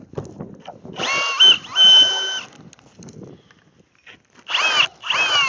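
DeWalt DCD996 cordless hammer drill's motor run in four short bursts, each whining up and winding down in pitch, while the drill is set on the K-drill ice auger and not yet drilling.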